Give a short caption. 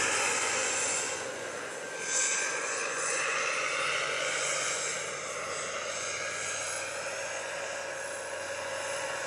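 Radio-controlled scale model of an Aérospatiale Lama helicopter flying and hovering.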